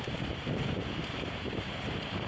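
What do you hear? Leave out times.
Wind buffeting the camera's microphone: a loud, gusting rush with a couple of brief lulls.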